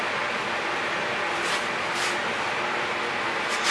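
Steady low background hiss with two soft swishes near the middle: a Princeton Catalyst silicone spatula being drawn through wet acrylic paint on a canvas.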